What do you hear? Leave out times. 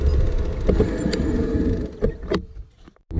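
Wind rumbling on the microphone of a bicycle-mounted action camera during a ride along a sandy track, mixed with tyre noise.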